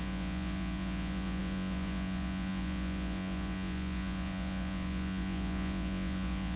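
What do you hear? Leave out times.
Steady electrical mains hum with overtones and a constant hiss, which never changes in level or pitch: the noise floor of a silent archival film transfer.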